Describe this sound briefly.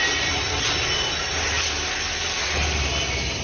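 Goods train behind a WDG-4 diesel locomotive rolling past, the wagons' wheels rumbling steadily on the rails.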